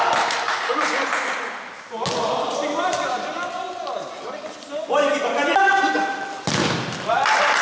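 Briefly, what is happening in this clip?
Futsal game in an echoing indoor sports hall: the ball is kicked and thuds on the court a few times, sharp and sudden, while players shout to each other across the court.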